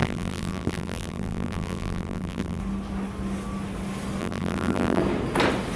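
Steady low hum of an ED2T electric suburban train's equipment heard inside the car, with a sharp knock just after the start and a short rushing burst about five and a half seconds in.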